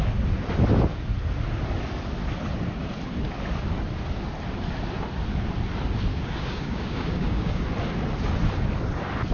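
Wind buffeting the microphone and water rushing past the hull of a sailing yacht under sail, with a stronger gust about a second in.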